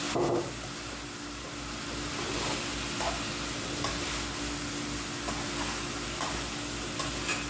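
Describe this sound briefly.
Chicken and Baguio beans (green beans) sizzling in a wok as they are stir-fried, with a metal spoon scraping and knocking against the pan now and then.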